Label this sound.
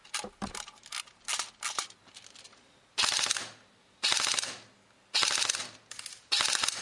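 airsoft gun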